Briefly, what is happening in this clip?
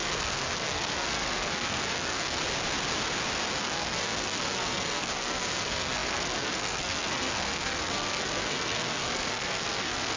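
Steady hiss of FM receiver static from an RTL-SDR dongle's demodulated audio, tuned around 98.5 MHz in the FM broadcast band. No station's audio comes through, only noise.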